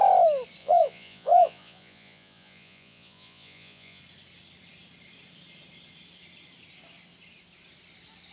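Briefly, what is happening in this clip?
Spotted dove cooing.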